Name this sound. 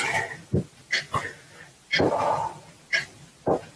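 breathing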